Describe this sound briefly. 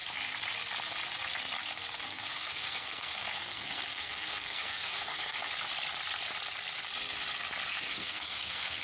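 Pieces of marinated snake frying in hot oil in a pan: a steady, dense sizzling crackle.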